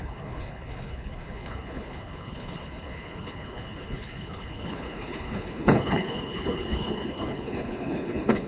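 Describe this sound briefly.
R160 subway train pulling into the station and slowing: wheels rumbling and clacking over the rails, with a high whine that keeps jumping between two pitches as it comes in.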